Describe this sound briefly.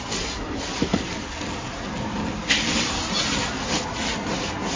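Noodles stir-fried in a wok over a high gas flame: a metal ladle and spatula scrape and toss against the wok while the food sizzles.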